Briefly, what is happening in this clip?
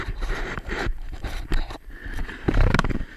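A rider's edges scraping and skidding over packed snow.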